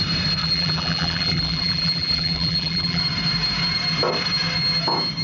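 Train wheels squealing: a steady, high-pitched squeal held over the low rumble of a slow-moving passenger train, heard from the rear car. A few dull knocks sound near the end, and the squeal cuts off with a sharp click.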